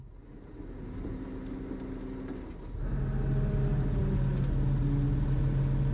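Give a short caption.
Heavy rotator tow truck's diesel engine running steadily under load while it works the winch cables.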